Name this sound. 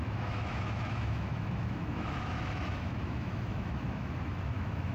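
traffic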